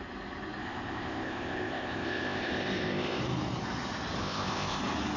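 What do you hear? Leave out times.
Diesel truck tractor unit driving past close by: engine and tyre noise swell steadily as it approaches, peak as it passes.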